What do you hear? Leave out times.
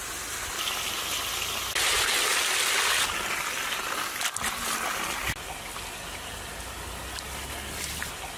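Water gushing from a garden hose and splashing as raw chicken pieces are washed under it.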